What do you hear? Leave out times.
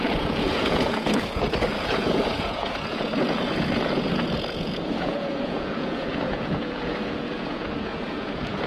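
Santa Cruz Heckler e-mountain bike riding a dirt trail: tyres rolling and crunching over dirt, roots and gravel, with frequent rattles and knocks from the bike over bumps.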